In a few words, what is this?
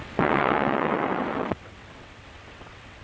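gunfire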